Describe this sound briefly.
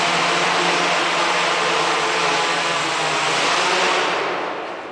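Four brushless motors and propellers of a homemade Arduino AeroQuad quadcopter running loud and steady, a whine with a stack of propeller tones.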